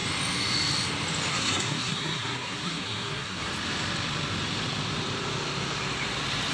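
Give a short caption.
Bored-up 190 cc single-cylinder Yamaha Aerox scooter engine running at low speed in slow traffic, mixed with the steady noise of the motorbikes, cars and lorry around it.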